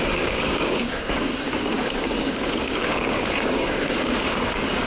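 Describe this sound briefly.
Mountain bike rolling fast down a dirt singletrack trail: steady tyre noise on the dirt, with rattles and knocks from the bike over bumps throughout.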